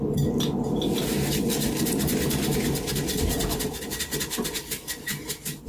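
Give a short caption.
Paper towel wet with rubbing alcohol scrubbed back and forth on a glass wine bottle to lift sticky label residue.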